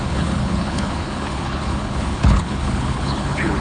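Steady low rumble of road traffic at an intersection, with one sharp thump about two and a half seconds in.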